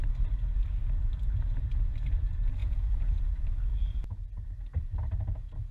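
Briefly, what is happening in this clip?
Four-wheel drive climbing a rough, dry off-road track: a steady low engine and drivetrain rumble with scattered clicks and knocks.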